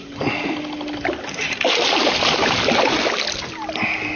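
Hooked barramundi thrashing at the surface on a bent rod, throwing up splashes in bursts, loudest around two seconds in and again near the end. A steady low hum comes and goes underneath.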